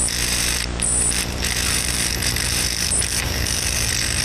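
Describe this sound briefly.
Steady electrical buzz, like mains hum, under bursts of static hiss that cut in and out abruptly, as from a glitching old video signal.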